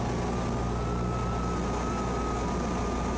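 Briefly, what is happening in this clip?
Cessna 172's piston engine and propeller droning steadily in flight, heard from inside the cabin.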